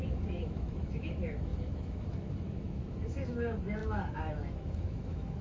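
Steady low rumble of a moving tour vehicle heard from inside the cabin, with indistinct voices briefly near the start and again about three and a half seconds in.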